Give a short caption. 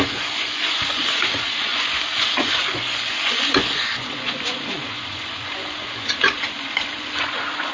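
Wooden spatula stirring mince and vegetables frying in a steel pot, with a steady sizzle and scattered knocks of the spatula against the pot.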